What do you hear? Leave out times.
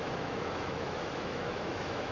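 Hydraulic excavator's diesel engine and hydraulics running hard while it digs and loads soil, a steady drone with a faint whine, broken by a few sharp knocks.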